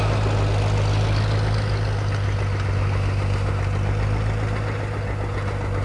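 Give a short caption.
Antique farm tractor engines running steadily under load while pulling plows through the soil.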